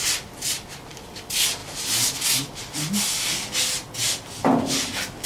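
Plush costume fabric swishing and costume slippers shuffling on the floor as the wearer walks, a rustle about twice a second.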